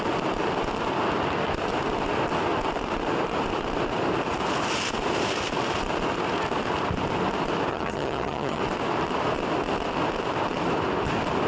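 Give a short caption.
Aerial fireworks display going off: a continuous dense crackle of many bursting shells with sharper bangs now and then.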